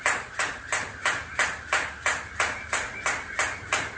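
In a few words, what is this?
jump rope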